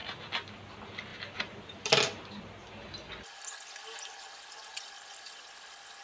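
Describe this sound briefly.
An orange cut in half with a knife over a steel bowl.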